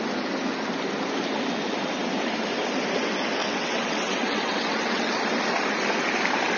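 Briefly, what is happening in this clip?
Sea surf washing onto a sandy beach: a steady rushing noise with no separate wave breaks standing out.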